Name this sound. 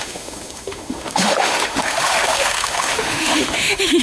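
splashing water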